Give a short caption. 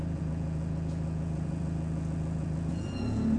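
A bus's diesel engine idling steadily, heard from inside the saloon.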